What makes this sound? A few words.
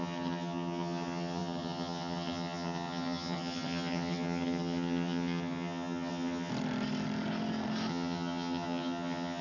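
kart engine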